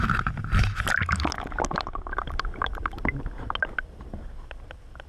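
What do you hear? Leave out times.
Water lapping and sloshing around a small boat.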